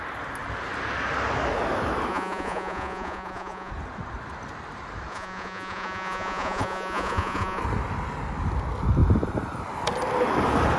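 Road traffic: cars passing on the road alongside, each swelling and fading, one after another, the loudest pass near the end. A few low thumps on the microphone come just before it.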